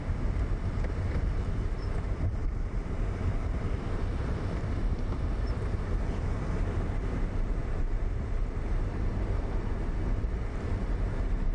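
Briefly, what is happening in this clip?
Car driving along a city street: steady engine and road rumble, heard from inside the moving car.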